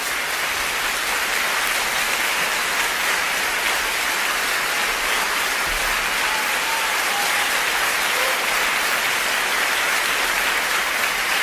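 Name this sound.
audience applause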